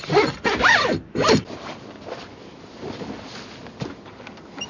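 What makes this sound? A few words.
zipper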